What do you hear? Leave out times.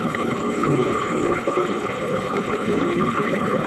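Underwater sound picked up through a camera housing.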